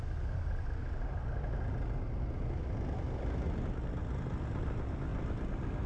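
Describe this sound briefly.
Powered-paraglider (paramotor) engine and propeller running steadily.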